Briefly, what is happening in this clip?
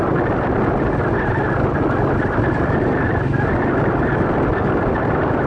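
Steady rush of wind on the microphone over a vehicle's running engine while travelling along a road.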